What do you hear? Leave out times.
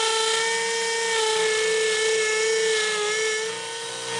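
Makita 18V cordless hammer drill boring a hole into a concrete block with a masonry bit.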